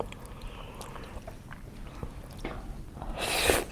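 Eating sounds at a table: scattered small clicks of forks against plates, then about three and a half seconds in a short slurp as a forkful of spaghetti is sucked into the mouth.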